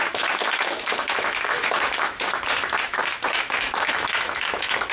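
A small audience applauding, the separate hand claps distinct and irregular.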